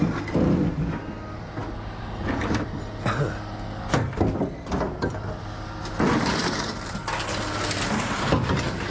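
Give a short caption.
Scrap metal being unloaded by hand from a pickup bed: tangled chain-link fencing scraping and rattling as it is dragged off, with irregular clanks and bangs of metal parts. A steady low hum runs underneath.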